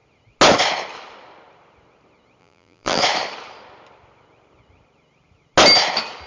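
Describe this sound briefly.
A SCCY CPX-2 9mm pistol firing single shots, about eleven in all. Each is a sharp crack with a ringing, echoing tail.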